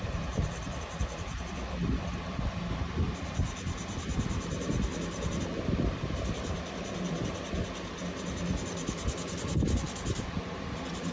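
Red felt-tip marker worked in short strokes on a sheet of paper on a table, giving irregular light taps and rubbing, with one louder thump about nine and a half seconds in, over a steady low hum.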